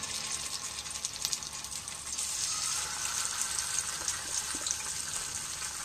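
Cornflour-coated tilapia frying in hot oil in a frying pan: a steady sizzle full of small crackles. The sizzle grows louder about two and a half seconds in, as another fish goes into the oil.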